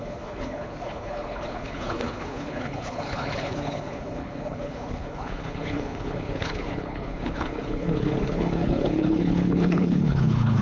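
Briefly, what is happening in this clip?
Motorcycle ride: an engine running steadily under road and wind noise.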